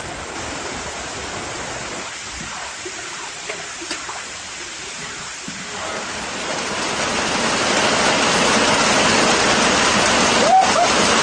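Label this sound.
rain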